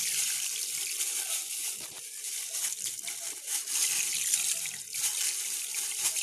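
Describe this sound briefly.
Water sloshing and splashing in a plastic basin as chlorine powder is shaken out of a plastic bag into it, with the bag rustling and small clicks throughout.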